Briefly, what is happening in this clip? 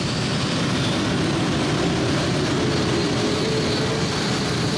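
Isotov TV3-117M helicopter turboshaft engines of a modified pulling tractor running at high power. The sound is a loud, steady jet-like roar with a high whine on top that creeps slightly upward in pitch.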